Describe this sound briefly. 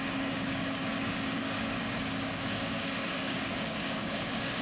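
New Holland CSX7060 combine harvester running steadily while harvesting barley.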